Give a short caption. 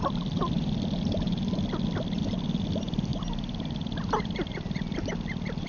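Sharp-tailed grouse on a lek, calling in many short clucks and cackles mixed with some rising and arching whine-like notes.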